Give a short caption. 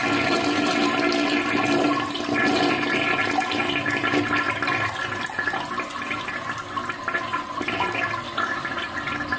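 Toilet flushing.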